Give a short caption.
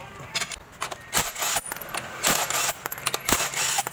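Cordless impact wrench taking the lug nuts off a car wheel.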